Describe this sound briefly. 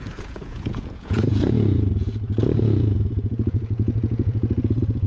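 A single-cylinder four-stroke pit bike engine, heard from on the bike.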